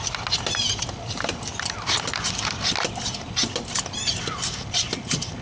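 Hand pump of a radiator pressure tester being worked, a run of irregular clicks, pressurizing the cooling system to find a coolant leak.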